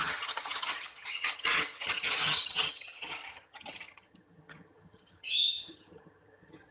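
Plastic instant-noodle packet crinkling as it is opened and the dry noodle block pulled out. About five and a half seconds in, a short sizzle as the noodle block is set into the hot pan.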